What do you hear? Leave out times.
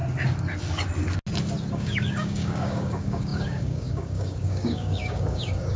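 Chickens clucking in the background: many short, high chirps falling in pitch, repeating through most of the clip, over a steady low hum.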